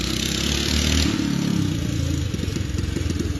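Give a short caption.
Small single-cylinder Predator minibike engine with a GoPowerSports Stage 2 kit and a damaged exhaust, running a little rough.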